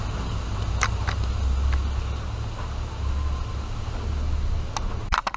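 Low steady rumble of wind on the microphone, with a single click about half a second in and a few sharp clicks and knocks near the end as the camera is handled.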